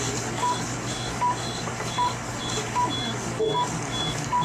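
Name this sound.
laser console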